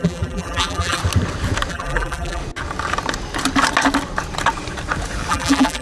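Fishing net handled by hand, with irregular rustling and crackling and scattered clicks and taps, a few louder near the end, as a tilapia is worked free of the tangled mesh.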